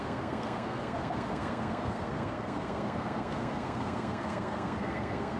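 Steady low drone of the passing bulk carrier Captain Henry Jackman's engine, mixed with the rush of water along its hull and some wind on the microphone.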